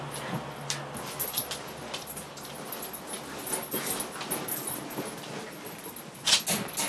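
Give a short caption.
Two Siberian husky puppies play-fighting, scuffling and rustling against soft bedding, with occasional small whimpers.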